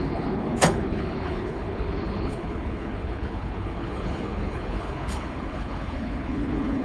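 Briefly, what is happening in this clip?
Steady city street traffic rumble.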